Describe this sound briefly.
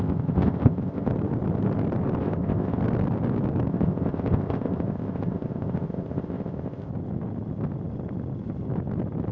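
Wind buffeting the microphone as a vehicle moves along a road, a loud steady rush with road and motor noise mixed underneath.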